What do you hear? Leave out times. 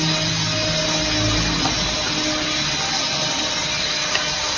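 Micro remote-control helicopter in flight, its tiny electric motor and rotors making a steady buzzing whine that wavers slightly in pitch.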